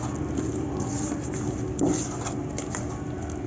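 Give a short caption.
Hand mixing a thick, wet spice marinade in a stainless steel bowl: soft squelching and light clicks.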